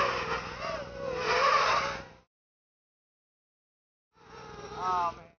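FPV racing quadcopter's motors and propellers whining, the pitch wavering up and down with the throttle for about three seconds, then cutting off abruptly. A shorter burst of the same whine comes in about a second before the end.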